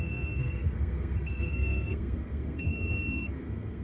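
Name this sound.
truck warning buzzer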